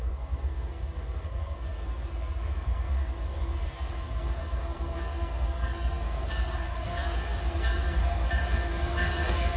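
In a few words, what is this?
freight train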